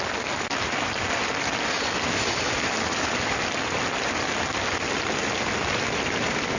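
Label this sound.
rain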